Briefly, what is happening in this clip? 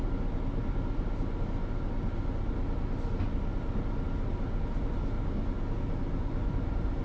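Mercedes-Benz Citaro G articulated bus with a ZF Ecolife automatic gearbox: a steady engine and drivetrain hum, heard inside the passenger cabin, with a couple of faint rattles.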